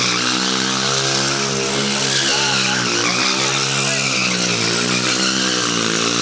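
Small motorcycle's engine revving hard, its pitch repeatedly rising and falling, over a steady hiss of tyres skidding on the pavement.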